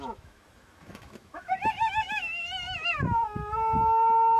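Sub-adult spotted hyena trapped inside an elephant carcass, shrieking and howling in terror as lions harass it. A falling wail breaks off just after the start. About one and a half seconds in comes a high, quavering shriek, which drops about three seconds in into a long, steady howl.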